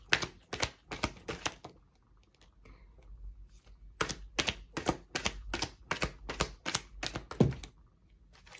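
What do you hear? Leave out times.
A tarot card deck shuffled by hand.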